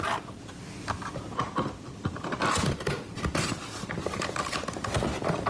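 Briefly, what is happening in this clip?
Cardboard box and paper packaging being opened and handled: irregular rustling, scraping and tearing, with the loudest scrape coming late on.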